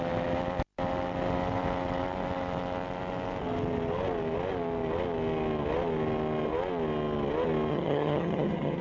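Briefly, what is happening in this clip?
Ducati 995 racing motorcycle's V-twin engine heard on board at racing speed.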